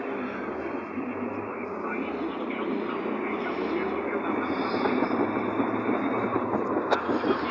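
Steady car-cabin noise while driving, road and engine noise heard from inside the moving car, with a couple of sharp clicks near the end.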